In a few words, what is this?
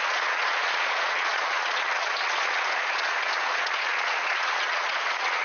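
audience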